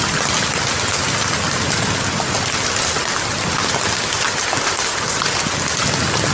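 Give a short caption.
Steady rain falling, an even hiss dotted with many small drop hits.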